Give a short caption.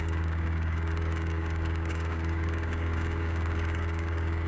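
Cessna 172's piston engine and propeller running at a steady drone, heard inside the cabin in flight.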